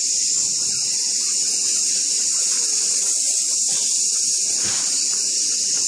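A young boy hissing out one long, steady breath through his teeth. It is a breath-control exercise for singing, in which he holds the hiss out as long as he can.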